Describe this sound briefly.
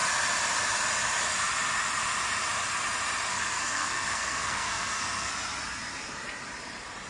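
Refrigerant gas hissing as it is blown from a cylinder through an air conditioner's lines and out of an opened pipe to flush the system.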